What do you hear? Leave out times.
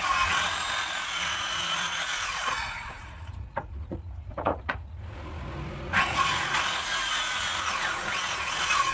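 Hand-held electric power saw cutting teak beams.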